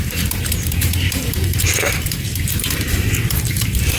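Hard-boiled eggshells cracking and crackling as several hands peel eggs, a busy run of irregular small clicks and snaps.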